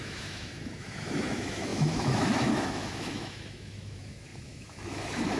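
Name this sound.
ocean waves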